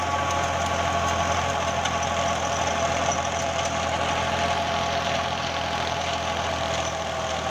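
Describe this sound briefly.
Tractor diesel engine running steadily under load while driving a rotavator that churns through field soil, with a steady whine over the engine's low hum.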